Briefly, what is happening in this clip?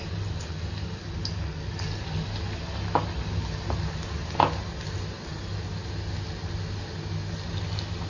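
Coriander bhaji batter deep-frying in hot oil in a kadai: a steady sizzle with a few sharp pops and crackles scattered through it.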